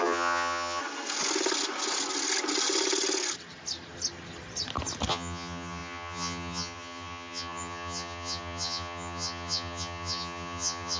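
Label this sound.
hand sanding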